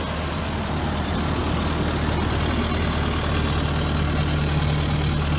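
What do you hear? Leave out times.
The Kubota SVL75-2's 74 hp four-cylinder turbocharged diesel (Kubota V3800) running steadily with a low, even drone.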